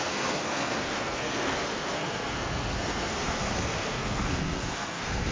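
Rough sea surf breaking and washing in a strong wind: a steady, dense rush of noise, with gusts buffeting the microphone in low rumbles.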